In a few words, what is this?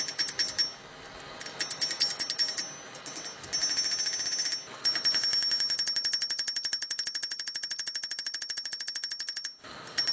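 power hammer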